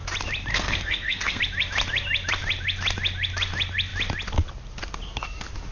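A songbird singing one long, even trill of about twenty quick down-slurred high notes, lasting about four seconds, over footsteps on a dirt trail.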